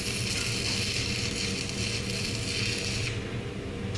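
Stick welder arc crackling and sizzling as weld metal is run inside a nut set over a deformed bolt head, to fuse the nut to the bolt for removal; the arc breaks off about three seconds in. A steady low hum runs underneath.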